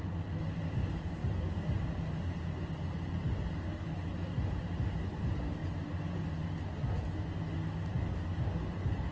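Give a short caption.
Steady low machine hum with a faint steady high whine in a self-serve car wash bay, as a hand wand washes the car.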